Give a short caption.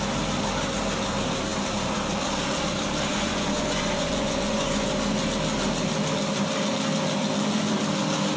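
Homemade stainless-steel dough mixer running under load: an electric motor turns the kneading blade through a V-belt and pulleys while it works a batch of donut dough.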